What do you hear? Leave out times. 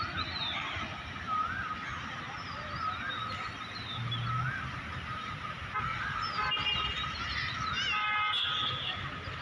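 Small birds chirping all through.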